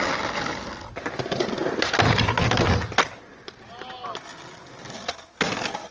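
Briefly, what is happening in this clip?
Skateboard wheels rolling on concrete and brick, broken by many sharp clacks of the board popping, hitting and landing, over a string of short skate clips.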